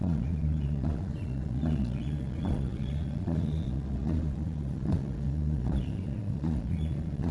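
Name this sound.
marching cadence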